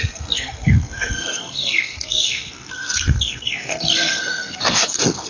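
Birds calling in the trees: repeated short, high chirps that sweep downward, with a few held whistled notes. There are some low bumps on the microphone, and a couple of sharp clicks about four and a half seconds in.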